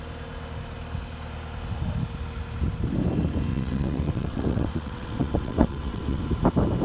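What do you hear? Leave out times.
Caterpillar 259D compact track loader's diesel engine idling steadily.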